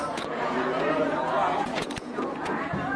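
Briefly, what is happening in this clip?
People talking, with several voices and a few sharp clicks.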